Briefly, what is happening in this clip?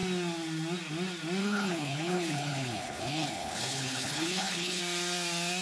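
Two-stroke petrol chainsaw cutting a felling cut into the base of a tree trunk at high revs, its pitch wavering as the chain bites into the wood.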